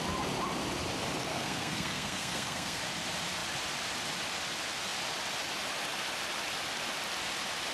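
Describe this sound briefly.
Heavy thunderstorm downpour: a steady, dense hiss of torrential rain that holds unchanged throughout.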